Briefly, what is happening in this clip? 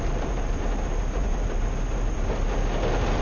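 Rain falling on a 1974 Valiant, heard from inside the closed cabin: a steady, dense, even patter with no let-up.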